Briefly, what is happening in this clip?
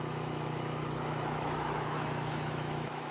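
Steady hum of a vehicle's engine and road noise while driving.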